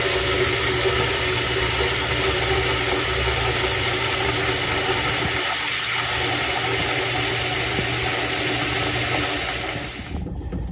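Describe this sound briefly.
Kitchen tap running a steady stream into a part-filled metal saucepan, filling it with water.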